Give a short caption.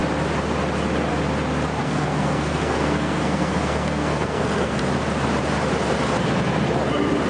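Excursion boat's engine running with a steady low drone, under a stone-vaulted canal tunnel.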